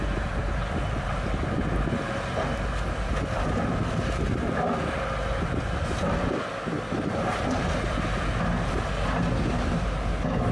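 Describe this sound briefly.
Heavy earthmoving machinery running at a landfill fill, with a steady low engine rumble and scattered clanks.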